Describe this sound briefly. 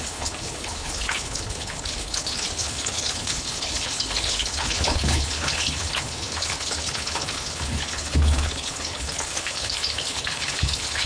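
Egg-battered enoki mushroom bundles deep-frying in oil in a wok: a crackling sizzle that grows louder as more bundles go into the oil, with a few sharp knocks.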